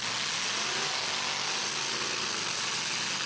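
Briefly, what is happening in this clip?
Several demolition-derby trucks' engines running loudly together, their pitch rising and falling as the drivers rev them.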